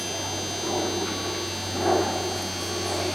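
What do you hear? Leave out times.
Steady low electrical hum.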